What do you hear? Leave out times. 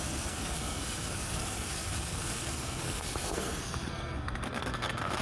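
Top Gun Fireworks 'Flush It!' fountain burning: the steady hiss of its spark jet.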